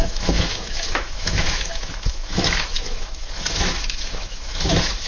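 A gloved hand tossing and squeezing dressed wood ear mushroom salad in a ceramic bowl: irregular wet squelching and rustling of the slippery mushrooms, onion and carrot strands.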